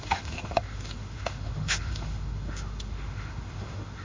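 Short, faint slurps through a straw from a slushy drink, several scattered sips, over a steady low rumble.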